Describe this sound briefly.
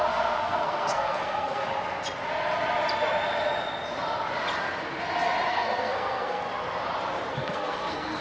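Table tennis ball bouncing on a bat and table and being struck in a rally, over crowd voices in a large arena.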